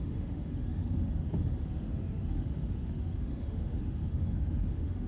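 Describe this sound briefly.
Car driving along a highway: a steady low road and tyre rumble.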